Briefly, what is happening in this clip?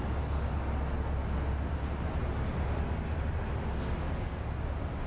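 Road traffic with a heavy vehicle's engine rumbling steadily close by, loud and low.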